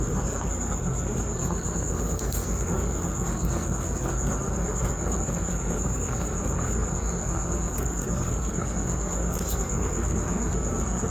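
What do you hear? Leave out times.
Rabbits chewing raw green beans close to the microphone: fast, steady crunching and nibbling clicks.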